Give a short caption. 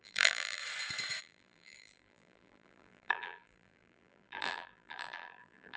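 Glass marbles clattering and clinking on a wooden marble run.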